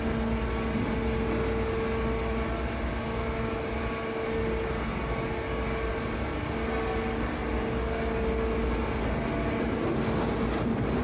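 Sound barrier panel roll forming line running: a steady machine hum with a constant tone, getting a little louder and hissier near the end.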